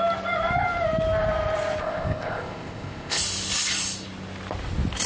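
A rooster crowing once: a single long call that rises a little, holds, and falls away at the end. About three seconds in comes a brief, loud hiss, followed by a couple of sharp clicks near the end.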